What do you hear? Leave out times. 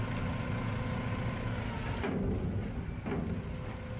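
Mack MRU garbage truck's diesel engine running under load as its Heil front-loader arms work a dumpster.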